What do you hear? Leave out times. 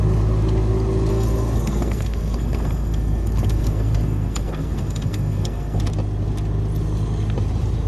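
Steady low rumble of a moving road vehicle, its engine droning with a pitch that shifts a few times as it drives, with faint rattles over it.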